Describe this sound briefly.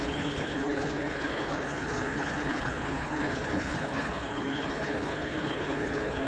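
Steady street traffic noise with a strong low rumble, cars driving past, and faint short tones that come and go.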